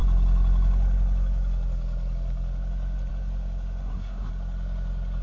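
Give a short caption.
Chevrolet Corvette C5's 5.7-litre LS1 V8 idling steadily.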